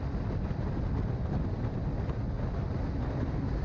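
Steady wind rush buffeting the microphone of a camera on a vehicle moving at highway speed, with road and engine noise underneath.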